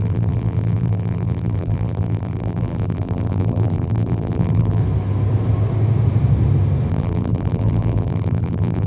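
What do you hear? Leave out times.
Cummins ISL9 diesel engine of a 2012 NABI 416.15 transit bus running as the bus drives, heard from inside the cabin.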